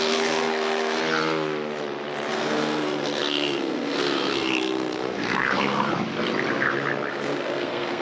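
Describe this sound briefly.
Speedway motorcycle engine running hard on the track.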